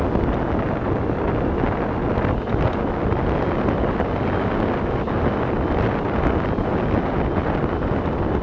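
Steady wind buffeting the microphone on a moving Yamaha Tricity scooter, with the scooter's road and engine noise blended underneath.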